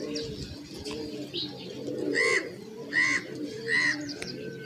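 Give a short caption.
Domestic pigeons cooing steadily, many low coos overlapping.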